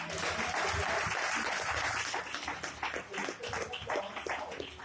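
Audience applauding: it breaks out suddenly, is loudest in the first two seconds, then thins out into scattered claps.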